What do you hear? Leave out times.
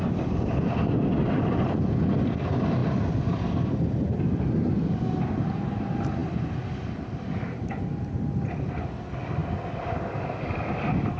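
Skagit BU-199 slackline yarder's diesel engine running, a steady low drone heard from across the valley.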